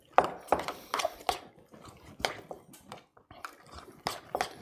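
A metal spoon stirring a thick cheese filling in a glass bowl, clicking irregularly against the glass, about ten sharp clinks.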